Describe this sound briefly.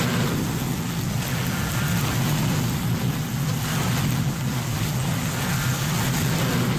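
Stand-on zero-turn lawn mower running steadily while cutting tall, overgrown grass.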